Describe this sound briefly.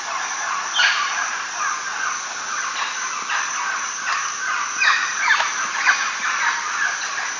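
Common woolly monkey calling.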